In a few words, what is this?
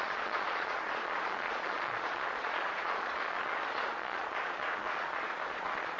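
applause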